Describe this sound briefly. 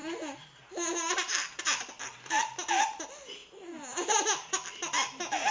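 A baby laughing hard in repeated fits of high-pitched giggles, with a couple of short pauses for breath.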